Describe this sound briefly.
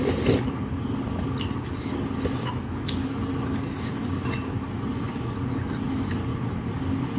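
Metal spoon clinking and scraping against a ceramic soup bowl as broth is spooned up, a few scattered clinks over a steady low hum.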